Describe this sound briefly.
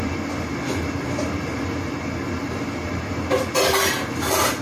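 A steady low rumble in the kitchen.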